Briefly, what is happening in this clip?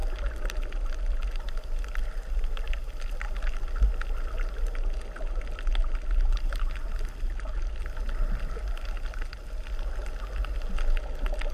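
Underwater reef sound heard through a camera's waterproof housing: a low rumble of wave surge and churning water, with a constant fine crackle of small clicks over it.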